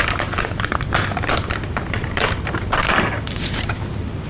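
Plastic liner of a roll of adhesive dimensional foam dots crinkling and crackling as dots are peeled off, with cardstock being handled. The crackles come in an uneven run and stop about three and a half seconds in.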